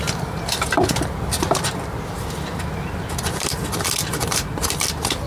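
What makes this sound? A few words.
ruler and marker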